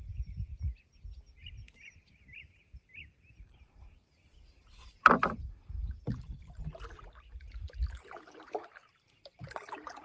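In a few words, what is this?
paddle strokes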